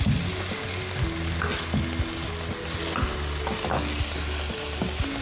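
Pork rib pieces sizzling in hot oil with onion in a pan as they are browned, with a few sharp clicks of the utensil against the pan as they are turned.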